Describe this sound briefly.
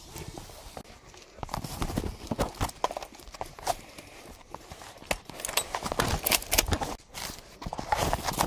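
Footsteps and kit noise picked up by a chest-mounted camera: irregular knocks, thuds and the rubbing of clothing against the microphone as the wearer moves.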